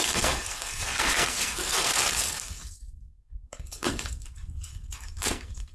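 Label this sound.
bubble wrap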